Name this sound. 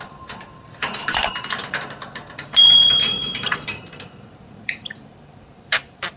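budgerigar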